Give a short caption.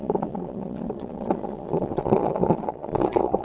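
Toboggan cart running on a steel track: a continuous rattling rumble of the cart in the metal trough, studded with small clacks and a few harder knocks.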